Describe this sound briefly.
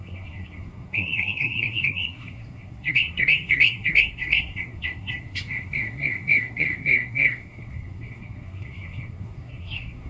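Mockingbird singing.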